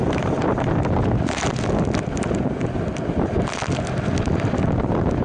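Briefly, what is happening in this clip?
Wind buffeting the microphone over the rush and splash of a Newick Tremolino trimaran's hulls driving through choppy water.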